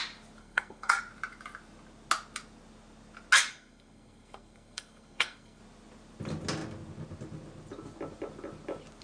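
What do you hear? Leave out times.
Scattered sharp clicks and metallic clinks from handling a tin of tuna and utensils on a stainless steel counter.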